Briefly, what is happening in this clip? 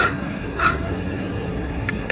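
A bird giving harsh, caw-like calls.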